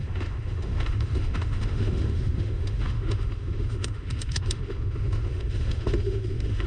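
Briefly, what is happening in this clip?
Mountain bike rolling fast down a dry, stony dirt singletrack, heard through a handlebar-mounted camera: a loud, steady low rumble of wind and tyre on the trail, with frequent clicks and knocks from stones and the rattling bike.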